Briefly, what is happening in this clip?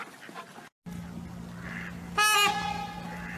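A mixed flock of geese and ducks calling: scattered quacks and honks with small clicks.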